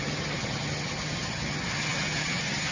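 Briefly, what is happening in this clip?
Large industrial band sawmill running steadily, its blade cutting lengthwise through a big dried tamarind log, with a constant low motor hum under the sawing noise.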